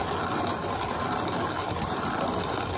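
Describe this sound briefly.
Antique hand-cranked coffee grinder grinding roasted coffee beans in its steel burr.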